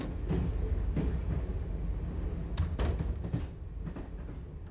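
A wooden door being opened with latch clicks, a few light knocks and steps, then the door shut with two sharp knocks about two and a half seconds in.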